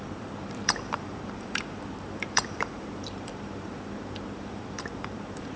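Scattered small clicks and ticks of a plastic squeeze bottle being handled and squeezed as oil is dispensed into a plastic measuring jug, over a steady low hum.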